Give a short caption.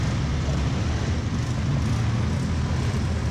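Several quad bike (ATV) engines running close by, a steady, loud engine noise with no let-up.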